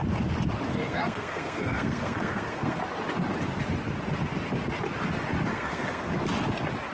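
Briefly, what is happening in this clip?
Wind buffeting the microphone over choppy sea water sloshing and slapping, in uneven gusts and splashes.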